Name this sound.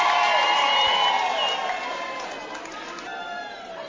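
crowd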